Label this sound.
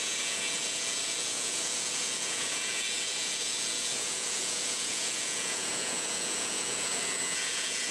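milling machine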